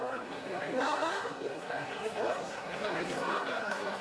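Several people talking and laughing over one another at once, indistinct chatter in a large hall.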